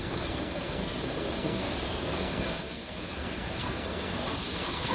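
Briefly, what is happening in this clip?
A steam train passing.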